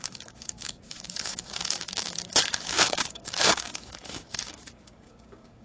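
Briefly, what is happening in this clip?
Foil wrapper of a trading-card pack being torn open and crinkled by hand.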